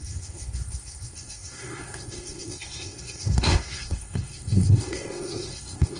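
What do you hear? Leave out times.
Footsteps swishing through tall dry grass and brush.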